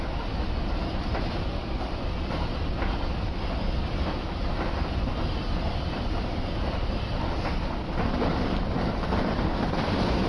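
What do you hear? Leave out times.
Tobu Isesaki Line electric train running at speed, heard from inside the passenger car: a steady rumble of wheels on rail with the clickety-clack of rail joints.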